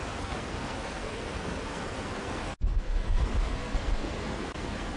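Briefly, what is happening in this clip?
Shallow stream running over a stony bed, a steady even hiss of flowing water.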